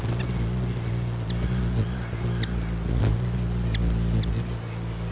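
A hummingbird giving high, squeaky chip calls several times a second, with sharper ticks mixed in, over a steady low hum.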